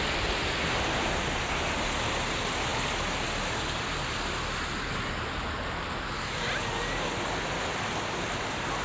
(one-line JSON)
{"title": "Altstadt, Bremen, Deutschland - bremen, domshof, fountain", "date": "2012-06-13 14:40:00", "description": "At the big city square domshof on a market day. The sound of the water spray of a modern fountain.\nsoundmap d - social ambiences and topographic field recordings", "latitude": "53.08", "longitude": "8.81", "altitude": "20", "timezone": "Europe/Berlin"}